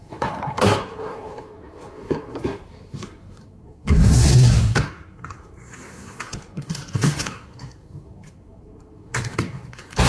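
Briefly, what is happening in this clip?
Hard plastic toy trains and wagons being handled and set down on a table: scattered clicks, clacks and knocks, including a hinged plastic carriage roof being opened.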